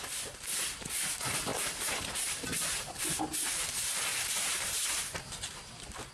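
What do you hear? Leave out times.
Straw broom sweeping leaves and twigs across a tiled floor.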